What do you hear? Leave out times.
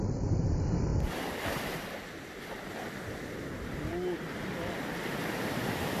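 Sea surf breaking and washing up the beach around the legs of a wader, with wind rumbling on the microphone.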